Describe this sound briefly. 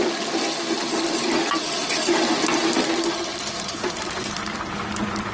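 Kitchen sounds: a lidded pot of bean sprouts bubbling at the boil.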